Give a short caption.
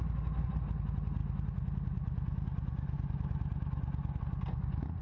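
Yamaha XVS 1300 V-twin with a Cobra slip-on exhaust, riding under way.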